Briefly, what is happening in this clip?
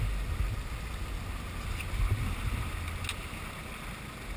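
Small aluminium rescue boat moving slowly on floodwater, with low wind rumble on the microphone and water against the hull.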